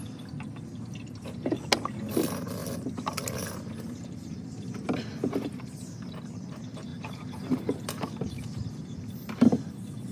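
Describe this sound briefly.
Motor oil glugging out of a plastic jug into a plastic funnel in an engine's oil filler, with a few scattered light clicks and knocks of the jug against the funnel.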